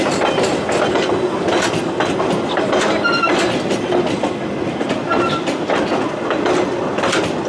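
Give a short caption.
Heritage steam train passing at close range.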